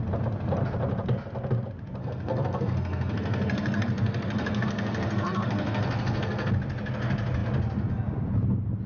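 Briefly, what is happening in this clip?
Roller coaster car climbing its lift hill, heard from on board.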